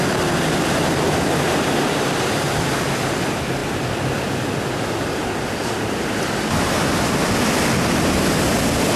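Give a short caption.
Ocean surf breaking and washing up over rocks and sand, a steady rush of water that swells and eases as each wave comes in.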